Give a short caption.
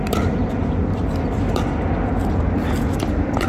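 Pickleball rally.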